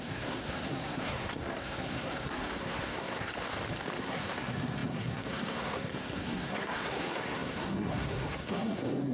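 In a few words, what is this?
wind noise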